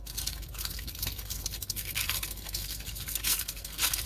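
A Pokémon booster pack's foil wrapper crinkling and tearing as it is opened by hand, in scratchy bursts that grow louder over the last two seconds.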